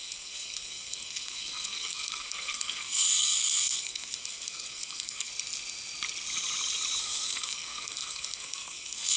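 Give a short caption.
Scuba diver breathing through a regulator underwater.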